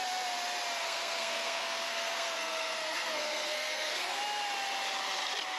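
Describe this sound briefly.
Milwaukee M18 battery top-handle chainsaw cutting through a log: the electric motor's whine and the chain rasp through the wood.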